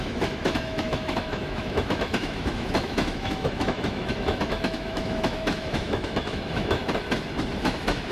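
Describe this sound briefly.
EP1M electric locomotive and its passenger coaches rolling past. A low rumble comes first.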